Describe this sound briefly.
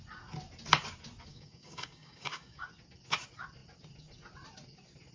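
Kitchen knife cutting through tomatoes and knocking on a wooden cutting board in irregular sharp taps.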